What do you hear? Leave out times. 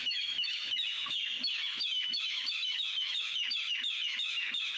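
Barred rail calls in a continuous run of rapid, harsh, repeated notes.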